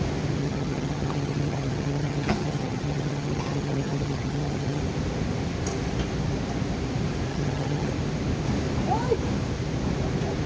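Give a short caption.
Steady low rumble of workshop background noise throughout.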